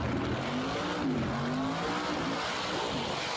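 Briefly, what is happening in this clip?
Pro Nitrous drag car's V8 engine held at high revs through a burnout, its pitch wavering up and down as the rear slicks spin.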